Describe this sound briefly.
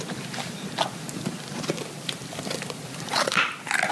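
Giant schnauzer crunching and chewing raw carrot pieces: a run of sharp, irregular crunches.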